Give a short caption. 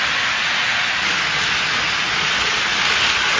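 HO scale model trains running on track laid on a wooden floor: a steady rushing rattle of metal wheels on the rails with a faint motor whine.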